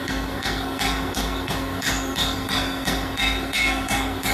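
Hand hammer striking a red-hot axe blank on an anvil in light, even blows about three a second, each with a short metallic ring, straightening the freshly forge-welded blank.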